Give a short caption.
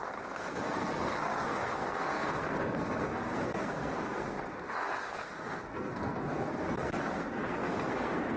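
Wind rushing over the microphone of a helmet camera on a downhill skier, mixed with skis scraping and carving on groomed snow.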